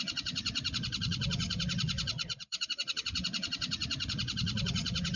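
Tengkek buto kingfisher giving a rapid chattering call, a fast even run of sharp, high notes at about ten a second, with a short break nearly two and a half seconds in.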